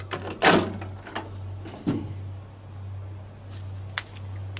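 Microwave oven door being unlatched and pulled open: a loud clunk about half a second in and a smaller one about two seconds in, among light clicks and knocks, over a steady low hum.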